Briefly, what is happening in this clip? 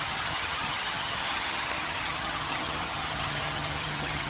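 Heavy rain falling steadily, an even hiss with single drops ticking close by now and then.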